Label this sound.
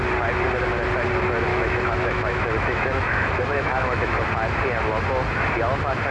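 aircraft radio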